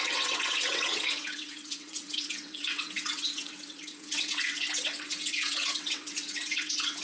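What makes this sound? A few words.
water tap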